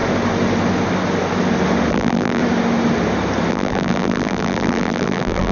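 Steady rush of a rain-swollen stream flowing fast over rocks. About five seconds in, a pulsing low rumble joins it.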